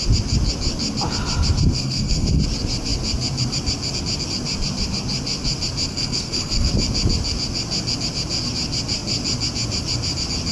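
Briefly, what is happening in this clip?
Cicadas buzzing in a steady, high, finely pulsing drone, with a few low thumps here and there.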